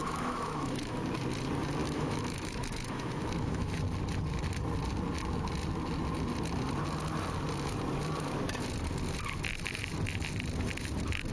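Renault Clio's engine heard from inside the cabin, its pitch rising and falling as the car accelerates and slows through tight turns during an AutoSolo run.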